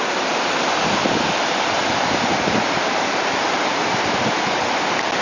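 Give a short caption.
Flash-flood torrent of white water rushing steadily over grassland and past fence posts, runoff from a cloudburst of extreme rainfall.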